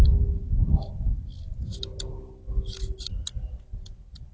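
Light metallic clicks of a Ruger New Model Single Six .22 revolver being reloaded: .22 cartridges are pushed into the cylinder through the loading gate, and the cylinder is turned chamber by chamber. The clicks come irregularly, a few at a time.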